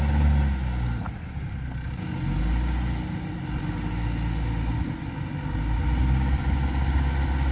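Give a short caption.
Engine of a 2024 Toyota Tacoma TRD Off-Road pickup pulling at low speed up a rough sandy wash.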